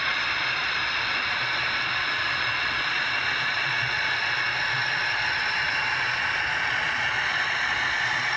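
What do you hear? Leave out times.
Model Class 56 diesel locomotive running as it gets its long ballast train moving: a steady mechanical sound that grows slowly louder as the train draws closer.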